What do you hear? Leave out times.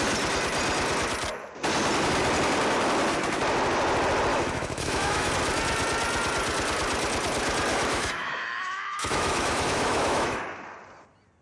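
Several Thompson submachine guns firing long, continuous automatic bursts.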